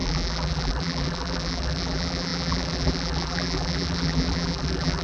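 Mountain-stream waterfall crashing into white water between boulders, a loud, steady rush close to the microphone.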